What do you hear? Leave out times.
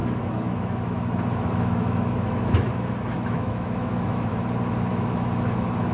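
Kirloskar diesel engine of a 2007 JCB 3DX backhoe loader running steadily while the backhoe works.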